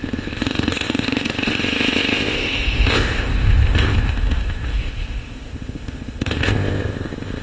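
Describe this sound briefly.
Suzuki LTZ 400 quad's single-cylinder four-stroke engine running under riding, its note rising and falling with the throttle, heard from the rider's helmet.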